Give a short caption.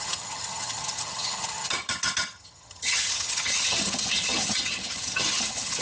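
Oil sizzling in a hot wok over a gas flame, with a metal spatula scraping and stirring around the pan.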